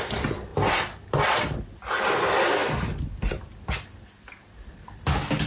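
Chopped salami and onion being scraped off a plastic cutting board into the cooking pot: a few short scrapes and light knocks, then a longer scrape about one and a half seconds in.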